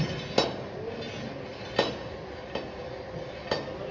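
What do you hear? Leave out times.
Steel pipe and its fittings being handled and fitted together.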